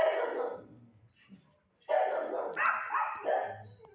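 Dog barking: one bark right at the start, then after a pause a quick string of about four barks.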